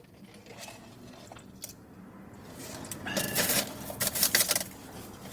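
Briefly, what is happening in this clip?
Clicks, knocks and light rattles of things being handled.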